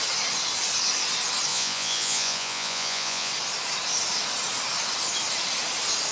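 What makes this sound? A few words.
starling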